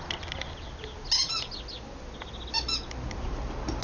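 A Cavalier King Charles Spaniel puppy gives two short, high-pitched whines about a second and a half apart. A few light clicks are also heard.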